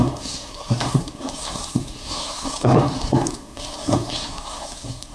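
Bare hands squishing and kneading raw ground beef mixed with egg white and spices in a plastic bowl: irregular squelches, the loudest about two and a half seconds in.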